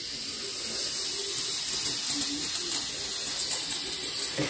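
Butane gas soldering iron hissing faintly and steadily, growing slightly louder, as the gas burns to heat the tip while it warms up.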